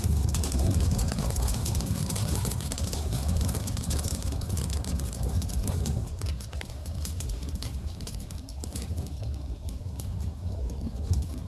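Dry brushwood fire burning, crackling with many sharp pops over a low rumble.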